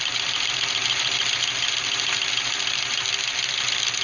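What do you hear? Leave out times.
Handheld vacuum cleaner running with its nozzle on the intake of a Lego three-cylinder vacuum engine, the suction driving the engine's plastic pistons and valves in a fast, steady rattle under the vacuum's whir.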